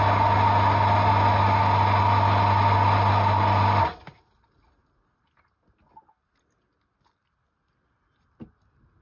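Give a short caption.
Metabo pumping station's electric pump running with a steady hum and whine.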